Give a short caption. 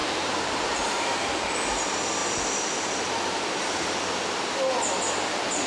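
Steady background hiss of water and ambience in an indoor tropical rainforest hall.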